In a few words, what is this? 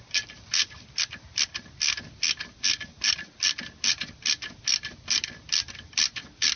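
ratchet wrench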